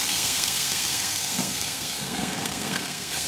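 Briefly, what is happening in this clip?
Marinated chicken tikka and wings sizzling over a hot charcoal barbecue.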